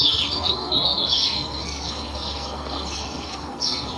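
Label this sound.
bird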